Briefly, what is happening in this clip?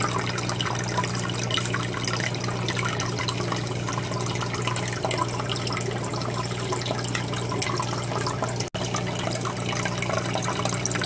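Aquarium filter water trickling and splashing steadily into the tank, over a steady low hum from the filter or pump motor.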